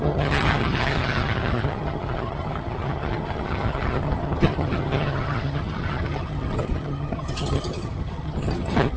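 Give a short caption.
Riding noise of a Super73 S2 electric bike: a steady rush of wind on the chest-mounted camera's microphone and tyre noise, broken by a few sharp knocks from bumps.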